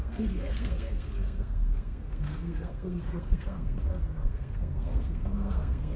aufnahme an einem samstag mittag - gespräch zweier passanten
project: social ambiences/ listen to the people - in & outdoor nearfield recordings
altstadt sued, an der alten eiche, 28 April